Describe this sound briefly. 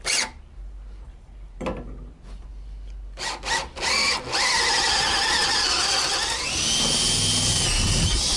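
Makita drill driving a 5/8-inch wood auger bit into a 2x4. Several short bursts of the motor.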